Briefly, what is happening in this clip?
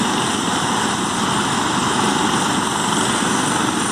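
Military turbine helicopters running on the ground: a steady loud engine and rotor noise with a high whine on top.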